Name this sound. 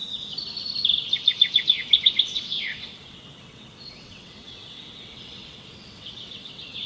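bird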